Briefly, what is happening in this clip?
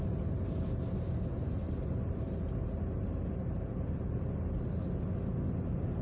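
Car engine hum and tyre-and-road noise heard inside the cabin while driving steadily along a road.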